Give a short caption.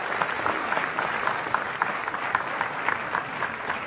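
Audience applauding: dense clapping that breaks out all at once and keeps up steadily.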